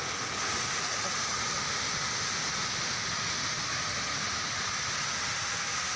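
Landslide debris, soil and rocks, pouring down a steep hillside: a steady, loud rushing hiss that does not let up.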